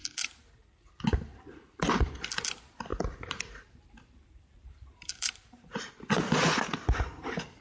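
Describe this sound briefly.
A small dog sniffing and snuffling right at the phone, in about five short, irregular bursts of close rustling noise with a few clicks between them.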